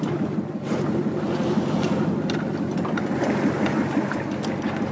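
Workboat motor running steadily, mixed with wind buffeting the microphone, with a few faint light clicks.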